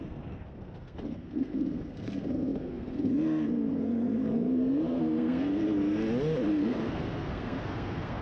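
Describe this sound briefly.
KTM dirt bike engine revving up and down again and again as the rider works the throttle through the gears.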